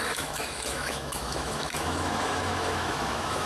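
Close-up mouth sounds of a person chewing a mouthful of food: small wet clicks and smacks, with a louder short sound right at the start.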